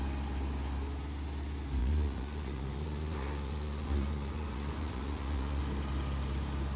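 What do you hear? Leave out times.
Heavy diesel engine of construction machinery running steadily at low revs.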